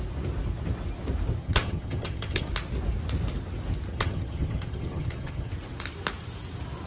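Charcoal grill with kebab skewers over the coals giving off scattered sharp pops and crackles, a cluster about two seconds in and a few more near the end, over a low steady rumble of air as the coals are fanned.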